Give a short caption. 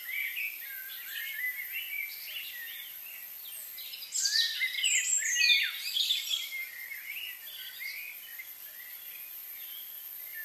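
Birds chirping and calling in irregular bursts of short, quick notes.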